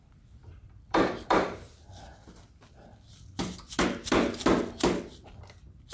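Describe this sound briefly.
Hammer blows on a part of an ATV A-arm during installation, tapping it into place: two strikes, a short pause, a few more.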